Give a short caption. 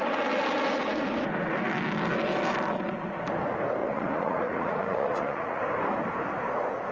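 Loud, steady jet engine noise from a Dassault Rafale fighter flying display manoeuvres.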